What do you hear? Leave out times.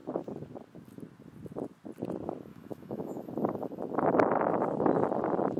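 Sheep grazing and moving in grass close by: irregular short tearing and crunching sounds.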